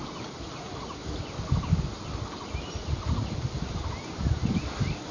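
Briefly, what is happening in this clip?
Young ducks peeping, a scatter of short rising chirps that keeps up throughout.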